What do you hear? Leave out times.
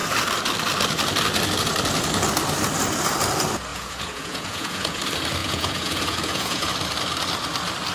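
Several battery-powered Plarail toy trains running on plastic track: small electric motors whirring with a dense clicking clatter of wheels on the rails.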